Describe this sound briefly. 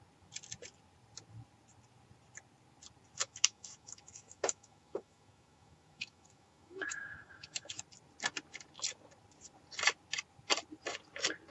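Small craft scissors making short, irregular snips as a little owl shape is cut out, with faint rustling of the piece in the hand.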